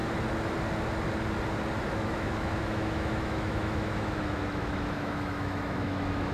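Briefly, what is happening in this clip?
RC model Air Tractor's motor and propeller running steadily in flight, heard from the plane itself under a heavy rush of wind noise.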